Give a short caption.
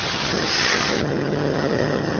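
Freefall wind rushing over the camera microphone during a wingsuit flight, a loud steady rush.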